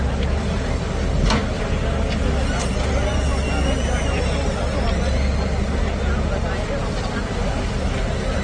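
Diesel engines of heavy earth-moving machines running steadily with a deep rumble, under the indistinct chatter of a crowd of people; a sharp knock about one and a half seconds in.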